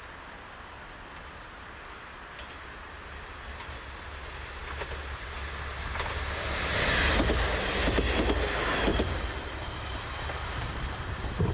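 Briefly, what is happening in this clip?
A vehicle passing by.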